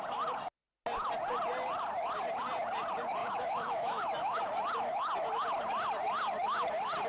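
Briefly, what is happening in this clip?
Emergency vehicle siren in a fast yelp.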